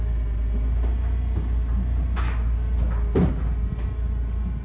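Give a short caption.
Two sharp knocks.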